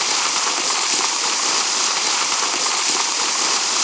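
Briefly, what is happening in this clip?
Fine sand pouring through an hourglass in a steady, even hiss with no breaks.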